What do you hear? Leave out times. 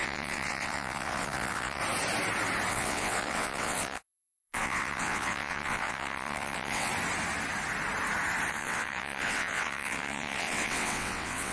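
Highway traffic going past.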